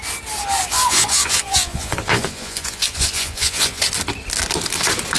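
A chef's knife cutting through the dry, charred husk and stem end of a grilled ear of corn, with irregular crunching crackles and a few sharper snaps.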